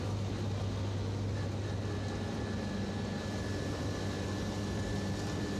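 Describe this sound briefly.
Old car driving at highway speed, heard from inside the cabin: a steady engine drone with a thin high whine.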